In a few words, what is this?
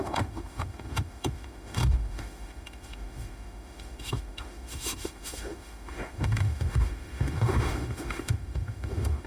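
power plug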